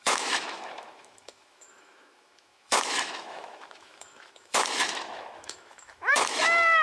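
Four gunshots fired at a target, irregularly spaced a couple of seconds apart, each trailing off in a short echo. A brief voice-like call follows the last shot.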